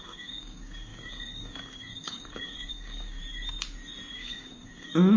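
A few faint clicks of a fork on a plate over a faint, steady, high insect chirring. Near the end comes a long, loud hummed "mmm" of enjoyment from someone tasting food.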